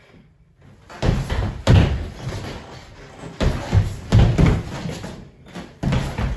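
Two fencers' sneakered feet slapping and landing on a hardwood floor during lunges and recoveries: a run of heavy thuds, the loudest about one and a half seconds in, with further pairs of thuds around three and a half and five and a half seconds in.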